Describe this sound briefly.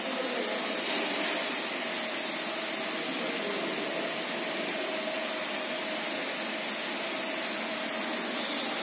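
Steady loud rushing workshop background noise with a faint steady hum under it.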